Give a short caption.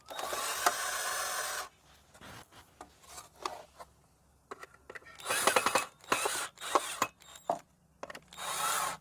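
Cordless drill-driver driving screws through an MDF plate into the base of a handheld circular cutter.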